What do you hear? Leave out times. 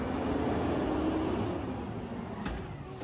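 Autocar WXLL McNeilus Pacific Series front-loader garbage truck running, with a steady low engine hum.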